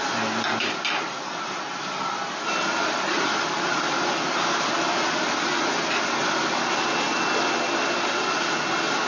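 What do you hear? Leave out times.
Steady background noise and hum.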